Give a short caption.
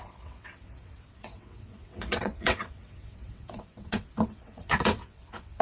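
Plastic chainsaw housing parts and screws being handled on a workbench: a scattering of light clicks and knocks.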